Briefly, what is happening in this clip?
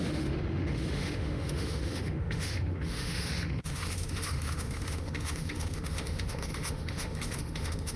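Printing ink being scraped and rubbed onto a textured collagraph plate, spread with a small card and wiped back with a rag, over a steady low hum.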